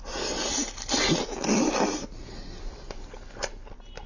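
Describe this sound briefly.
Close-miked eating sounds: a person biting and chewing sauce-braised meat off a rib bone.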